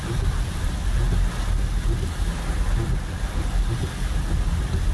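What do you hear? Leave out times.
Steady cabin noise of a car driving through heavy rain: tyres running on the wet, puddled road and rain on the car, under a constant low rumble.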